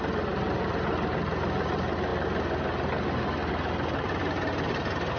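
Tractor engine running steadily with a rapid, even beat, starting abruptly.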